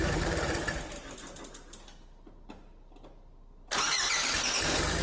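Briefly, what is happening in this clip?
Turbocharged Škoda Felicia 1.3 pushrod four-cylinder on its first start with the turbo fitted, running on an open, unfinished exhaust. It runs briefly and goes quiet.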